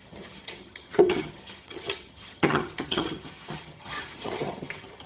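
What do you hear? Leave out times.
Gloved hands squeezing and folding a hollow clay face and setting it down on a wooden stand: irregular soft thuds and knocks with rustling between them.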